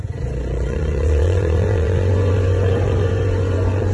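Off-road buggy's engine accelerating: its note rises and grows louder about half a second in, then holds steady as the buggy drives on, heard from the driver's seat.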